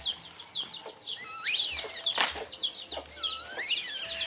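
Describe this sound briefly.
A bird, likely a chick, chirping over and over.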